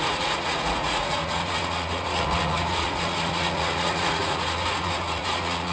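2020 Hino 195 truck's diesel engine running steadily while it drives the Switch-N-Go hoist and winch, lowering the roll-off dumpster body to the ground.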